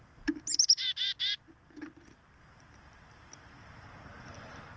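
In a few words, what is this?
chickadee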